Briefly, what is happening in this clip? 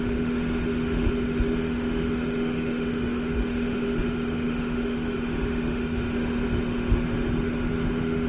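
Outboard motor pushing a jon boat under way, running at a steady speed.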